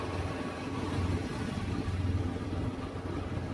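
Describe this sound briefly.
Street traffic heard from the road while moving with it: motorbike and car engines running with a steady low rumble, and wind noise on the microphone.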